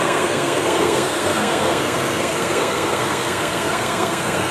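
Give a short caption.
Handheld gas torch running on LPG: a sharp click as it lights.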